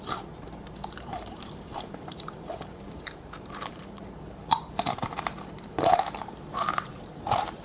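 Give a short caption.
Crisp tortilla chips being bitten and chewed, a sharp crunch with each bite and regular crunching while chewing.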